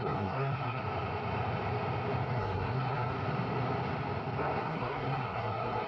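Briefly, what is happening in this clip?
FM radio receiver tuned to the SO-50 satellite's 70 cm downlink with the squelch open, giving a steady hiss of static.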